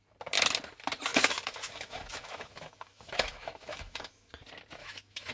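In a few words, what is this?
plastic bag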